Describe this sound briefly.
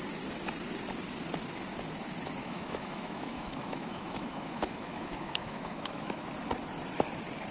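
Footsteps on a dirt trail.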